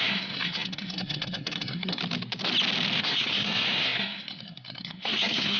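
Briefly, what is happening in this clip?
Horses' hooves on packed dirt.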